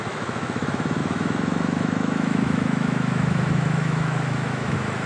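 Muddy river water pouring over a low weir, a steady roar of churning whitewater. A lower rumble swells from about half a second in, is loudest around the middle and fades again before the end.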